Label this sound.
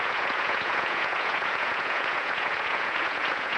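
audience applause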